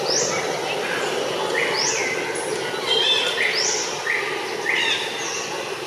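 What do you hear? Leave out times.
Birds chirping: many short, falling chirps and twittering calls repeated throughout.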